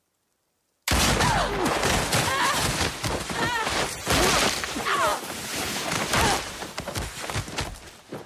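A sudden loud crash about half a second in, then fighters tumbling and thudding down a snowy slope, with grunts and cries throughout. It fades towards the end and cuts off abruptly.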